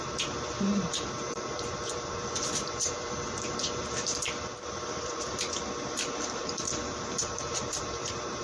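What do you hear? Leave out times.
Scattered wet mouth clicks and smacks of someone sucking and eating a sugar-dipped lemon slice, picked up close by a clip-on microphone. A faint steady hum runs underneath.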